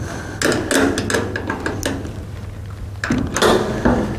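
Irregular metallic clicks and clatter from a cordless drill and wrench working a bolt on a sheet-metal nest box, with a louder knock about three seconds in.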